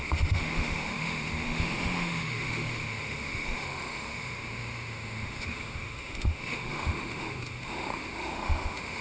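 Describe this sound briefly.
ATV engine running along a rough dirt trail, its pitch rising and falling with the throttle. Several sharp knocks come as the machine jolts over bumps.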